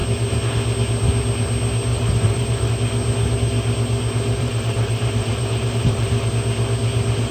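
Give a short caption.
Steady low electrical hum from a home-built delta 3D printer standing by between prints, with a few faint clicks.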